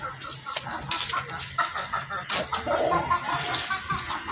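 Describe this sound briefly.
Chickens clucking faintly, a scatter of short repeated calls.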